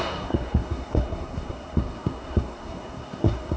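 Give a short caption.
Dry-erase marker writing Chinese characters on a whiteboard.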